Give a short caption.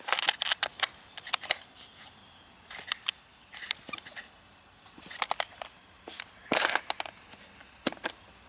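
A grey hard-shell plastic carrying case being handled and opened.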